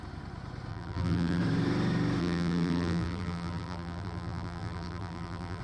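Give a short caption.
Honda Shadow 750 motorcycle's V-twin engine running at low speed in an underground car park.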